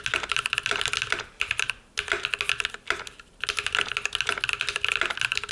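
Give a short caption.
Fast, continuous typing on an IDOBAO ID80 mechanical keyboard fitted with Novelkeys NK Cream linear switches lubed with Krytox 205g0 and PBT keycaps.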